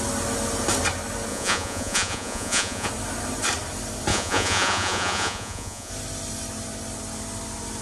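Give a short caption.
Air carbon arc gouging on a steel baler cross member.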